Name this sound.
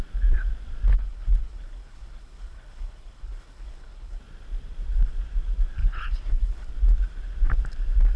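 footsteps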